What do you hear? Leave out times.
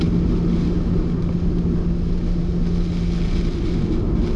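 Alfa Romeo 4C's turbocharged four-cylinder engine running at a steady pace on the road, with a continuous hiss of tyres and spray from the wet surface.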